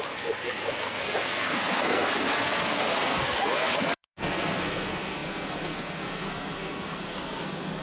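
Shallow water lapping and splashing at the shoreline. About halfway through, a sudden cut gives way to the steady drone of a four-wheel drive travelling on a sandy track, heard from inside the cabin.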